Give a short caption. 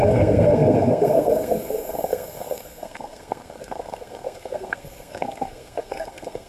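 Scuba diver breathing on a regulator underwater.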